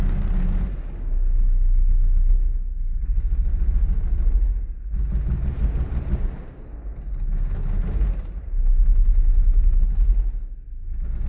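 Homemade MPDP-183264 organ subwoofer playing a 64-foot organ stop as a descending chromatic scale: very deep bass notes that step lower every second or two. Over them the room's walls and doors rattle and buzz from the flexing, rather than the subwoofer itself making noise.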